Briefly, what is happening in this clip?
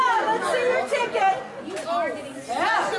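Several voices talking at once in a large hall.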